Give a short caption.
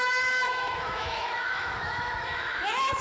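A woman's voice singing long, high, held notes into a microphone in fervent praise worship.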